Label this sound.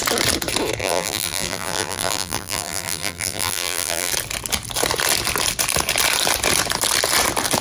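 plastic wrapper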